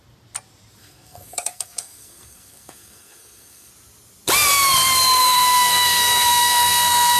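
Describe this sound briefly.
Pneumatic air ratchet running steadily as it turns the screw of a scissor jack used as a transmission hoist, a loud, even whine.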